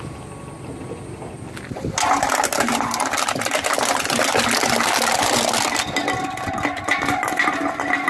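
Car tyre rolling over a row of aluminium drink cans and crushing them one after another: a dense crackling and crunching of metal that starts about one and a half seconds in, followed by sharper, more scattered metallic crackles toward the end.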